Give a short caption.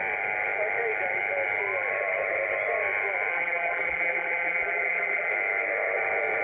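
Yaesu FT-817 shortwave transceiver's speaker on 17 m sideband putting out a steady buzzing noise with fixed tones, interference from a nearby plasma TV that swamps the band; a weak voice wavers faintly underneath.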